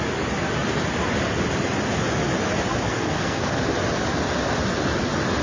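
Muddy floodwater rushing past in a fast torrent, a steady loud rush of water.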